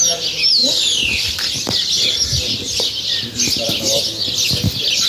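Small birds chirping steadily, many quick overlapping chirps, faint, with one sharp click about two seconds in.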